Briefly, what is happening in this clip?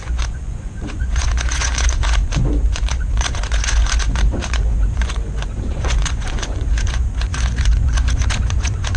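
A plastic 3x3 speedcube being turned quickly by hand, its layers clicking in fast, uneven runs as a memorized solution is carried out blindfolded.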